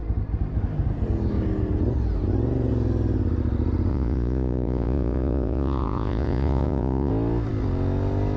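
Motorcycle engine heard onboard from the rider's position: a fast, even idle pulse for under a second, then a sport bike running under way, its revs climbing, easing off and climbing again over several seconds, with a brief drop and pick-up at a gear change near the end.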